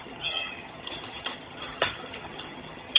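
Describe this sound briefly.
Wet eating sounds, lip smacks and finger sucking, as rice and chicken are eaten by hand, heard as scattered sharp clicks.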